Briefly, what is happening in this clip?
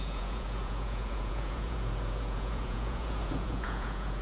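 Table tennis ball clicking off the bats and the table during rallies, in bursts of quick sharp clicks, over a steady low hum in the hall.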